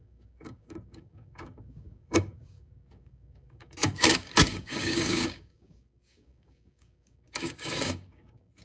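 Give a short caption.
Ratchet wrench with a 10 mm socket backing out the bolt that locks the transmission dipstick tube: a few separate clicks.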